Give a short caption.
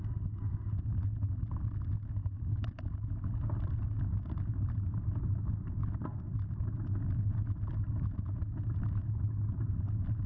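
Mountain bike rolling over rough dirt: steady rumble of tyres and wind buffeting the camera microphone, with frequent small rattles and clicks from the bike.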